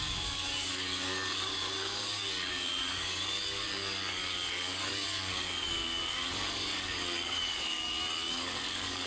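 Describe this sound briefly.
Small Hitachi 125 mm angle grinder cutting through a thick metal bar with an abrasive cut-off disc, running continuously under load. Its high whine sags and recovers in pitch again and again as the disc bites into the metal.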